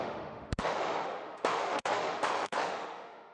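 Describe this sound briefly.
Semi-automatic pistol shots in an indoor firing range. There are more than a dozen at uneven intervals.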